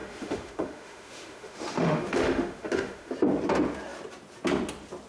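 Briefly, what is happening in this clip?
Manual window regulator knocking and scraping against the inside of a 1996 Ford F-150's steel door shell as it is shifted and rotated into place by hand.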